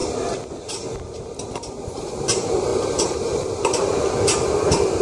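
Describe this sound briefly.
Steam locomotive running slowly tender-first and coming closer, its wheels and running gear giving irregular metallic clanks and clicks over a steady background noise.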